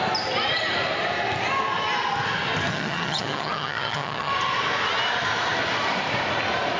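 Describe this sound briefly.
Indoor volleyball court sound: many players' voices calling and chattering.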